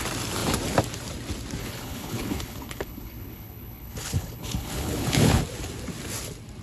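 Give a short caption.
Clear plastic trash bags crinkling and rustling as gloved hands grab and shift them, in irregular bursts with a few sharper crackles.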